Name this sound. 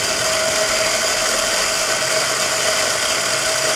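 coffee grinder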